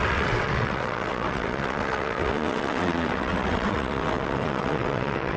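Heavy trucks driving past, engine and tyre noise that slowly fades as they move away, with a brief rise and fall in engine pitch about halfway through.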